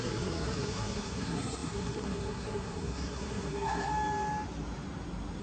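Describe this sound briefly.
South Western Railway Class 450 Desiro electric multiple unit rolling slowly along the platform as it draws to a stop.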